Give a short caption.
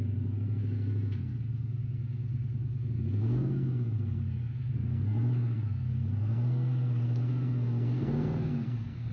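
Nissan Y62 Patrol's V8 engine under heavy load as it tows a bogged caravan through mud, revving up and falling back again and again.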